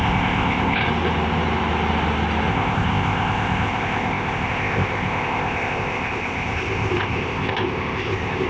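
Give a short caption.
Diesel engines of a working Hyundai excavator and an idling tractor running steadily with a low drone.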